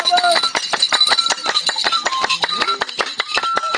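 Fast, even rhythm of clinking metal percussion strikes, about seven a second, many of them ringing briefly at two alternating pitches.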